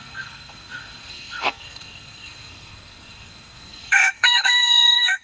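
Rooster crowing once near the end: a loud cock-a-doodle-doo with a held middle note and a falling last note. A few faint short chicken calls come before it.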